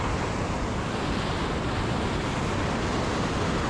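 Sea surf washing against rocks, a steady rush of noise with no break, with wind rumbling on the microphone.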